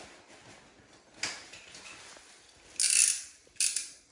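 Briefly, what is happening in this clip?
Wallpaper being worked by hand.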